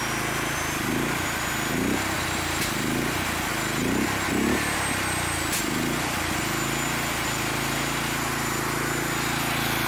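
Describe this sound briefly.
Honda GX390 single-cylinder engine running while it drives a 3D-printed two-stage regenerative supercharger by belt.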